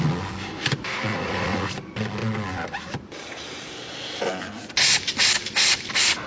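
A white sponge rubbing over a car's centre armrest, with four short, loud bursts of noise about five seconds in.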